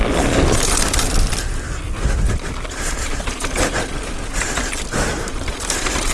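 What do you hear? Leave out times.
Canyon Sender downhill mountain bike ridden fast over a rough, rocky trail: continuous rattling and clattering with many sharp knocks as the tyres, suspension and frame hit stones and roots.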